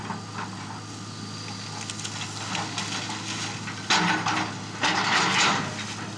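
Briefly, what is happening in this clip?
Hitachi tracked excavator's diesel engine running steadily while its bucket rips into a wood-frame house, with repeated bursts of cracking, splintering and crashing timber and debris.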